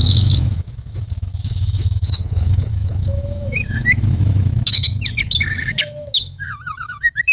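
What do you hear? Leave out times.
Orange-headed thrush singing a long, varied run of chirps, whistles and trills, broken by short pauses.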